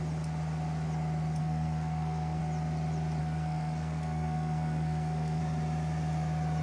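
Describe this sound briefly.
Nilfisk CR2250 ride-on sweeper-scrubber running steadily as it scrubs pavement: a constant droning hum with a steady whine above it and a hiss.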